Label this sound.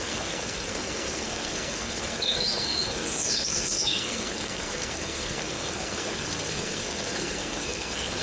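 bird song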